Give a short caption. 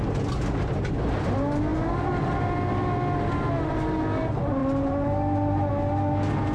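BMW M3 rally car's engine heard from inside the cabin, running hard at high revs on a gravel stage; its pitch drops and climbs back several times at gear changes and lifts off the throttle. Constant road and gravel noise from the tyres underneath.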